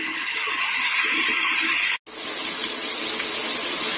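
Onion and spice masala sizzling steadily in hot oil in an aluminium pot as it fries down to the stage where the oil separates. The sound cuts out for an instant about halfway through.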